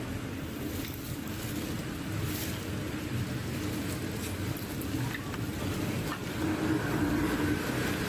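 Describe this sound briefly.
Black plastic garbage bag rustling as handfuls of decayed burial cloth and remains are dropped into it, over a steady low rumble.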